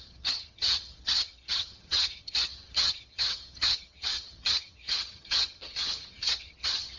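Aerosol can of silver-flake glitter spray paint hissing in short, evenly spaced bursts, about two a second, as a glitter coat goes onto the boat hull.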